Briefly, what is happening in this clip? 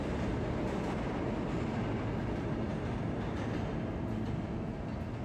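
G subway train running through the station.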